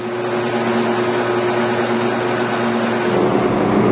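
Electric cacao grinder running with a steady motor hum as it grinds cacao nibs into paste; the hum's tone shifts slightly about three seconds in.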